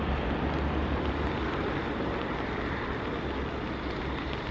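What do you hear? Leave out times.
Steady rain drumming on an umbrella, an even hiss with a low rumble beneath it.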